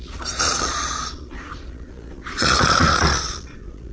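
A man snoring: two long snoring breaths about two seconds apart, the second louder, with a fluttering rattle.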